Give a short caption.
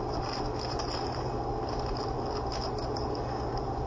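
Steady low hum and hiss of background noise.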